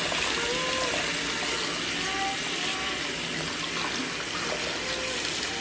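Bath tap running steadily into a filling bathtub, the stream splashing over a hand that holds a bubble bar under it.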